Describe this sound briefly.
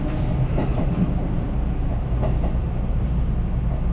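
Electric train running, heard from inside at the front of the car.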